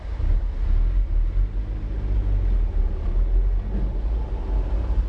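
Engine and road rumble inside a pickup truck's cab as it drives over a rough, rutted dirt road, getting louder about half a second in.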